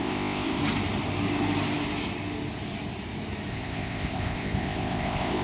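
Steady low mechanical hum and rumble, with a few faint clicks.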